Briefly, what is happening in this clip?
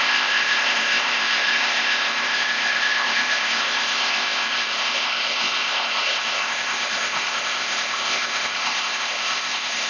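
A vertical milling machine running with a small end mill cutting a keyway slot into a metal bushing, taking a light roughing pass. It makes a steady hum with a high whine that does not change.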